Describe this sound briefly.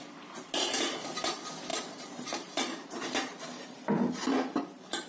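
Metal kitchen vessels and utensils clinking and clattering.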